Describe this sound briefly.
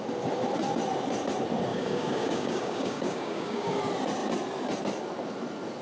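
Stainless-steel electric commuter train in green-and-orange stripes, an E231 series set, passing close on the near track.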